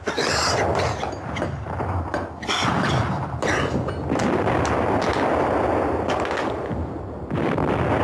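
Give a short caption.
Battle sound of gunfire and artillery. Quick separate shots come first.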